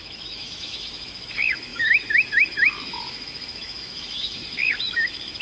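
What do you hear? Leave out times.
Birds calling: many short, high, downward-gliding chirps and whistles.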